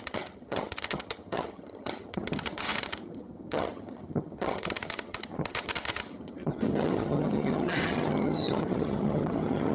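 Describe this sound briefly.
Aerial fireworks going off in a dense, continuous barrage of sharp bangs and crackling bursts from rockets and shells.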